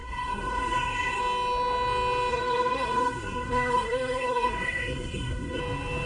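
Car horns held in long, steady blasts over traffic noise, breaking off briefly about three seconds in before the honking starts again with a second horn of a different pitch.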